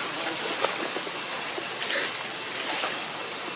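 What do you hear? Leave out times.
Steady, high-pitched drone of insects, with a few faint scattered rustles and snaps of leaves and twigs as a baby macaque climbs through the undergrowth.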